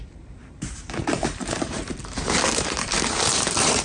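Plastic packaging crinkling and rustling as a rolled diamond-painting canvas is handled and a plastic-wrapped bundle of drill bags is pulled out. It begins about a second in and gets louder near the end.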